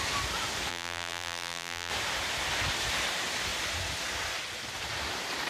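Wind buffeting the phone's microphone in uneven low gusts over a steady hiss.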